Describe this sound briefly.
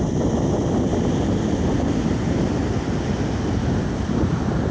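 Wind buffeting the microphone by open water.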